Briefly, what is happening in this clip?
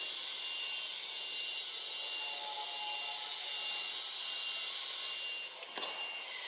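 Shrill insect chorus.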